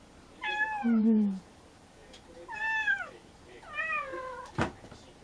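A cat meowing four times, each meow falling in pitch. A single sharp click comes near the end.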